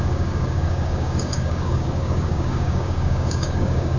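Computer mouse button clicks: two quick clicks about one and a half seconds in and two more near the end, over a faint steady low hum.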